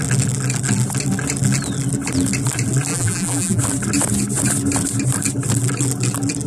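Homemade winch's engine running steadily, a low even hum, with frequent sharp crackles and rustling over a high hiss.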